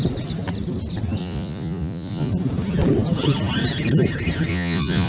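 Birds chirping in quick, short high calls over a low rumble. From about two and a half seconds in, a denser high chatter takes over, with two dull bumps.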